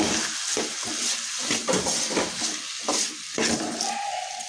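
A spatula scraping and stirring chopped capsicum, onion and tomato frying in oil in a metal kadai, over a steady sizzle. The scrapes come about two to three a second.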